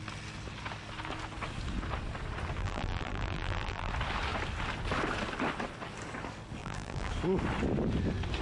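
Mountain bike descending a dirt forest trail at speed, recorded on a body-mounted action camera: wind rushing over the microphone with tyres rolling on dirt and repeated knocks and rattles from the bike over roots and bumps.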